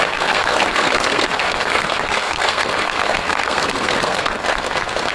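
Audience applauding, a dense patter of many hands clapping that eases off slightly near the end.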